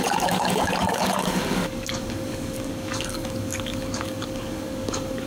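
Red wine poured from a bottle into a wine glass, splashing and gurgling, stopping about one and a half seconds in. After that, only faint small clicks.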